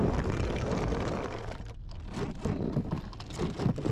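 Plastic toy monster trucks and plastic track rattling and clattering: a rolling rumble at first, then, after a brief break about two seconds in, a run of quick clicks and knocks.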